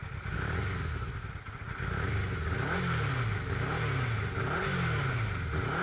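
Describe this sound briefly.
Off-road buggy's motorcycle engine first running with a steady high whine.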